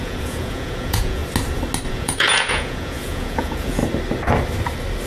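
A handful of small metallic clicks and clinks as a steel pin and a small bearing are worked in the rusty metal end cap of a pendant motor. The loudest clink comes about two and a half seconds in and rings briefly.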